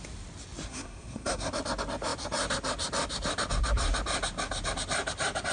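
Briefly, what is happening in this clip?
Felt-tip marker scribbling on paper in quick back-and-forth colouring strokes.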